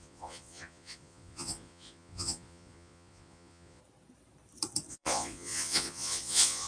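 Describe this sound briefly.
Scattered light clicks and rustling handling noises.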